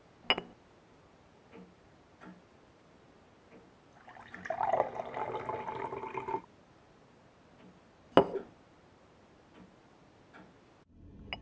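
Glassware on a drinks tray: a sharp glass clink with a short ring, a few light taps, then a drink poured from a glass decanter into a glass for about two seconds, and another sharp glass clink.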